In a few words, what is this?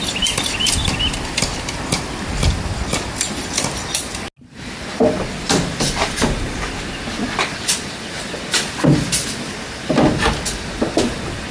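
knocks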